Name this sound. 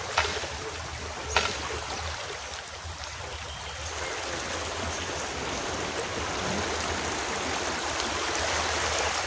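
ocean waves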